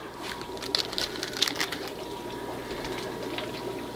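A steady background hum and whir with a constant low tone, with a few faint crinkles and ticks from a small plastic sample bag being handled about half a second in.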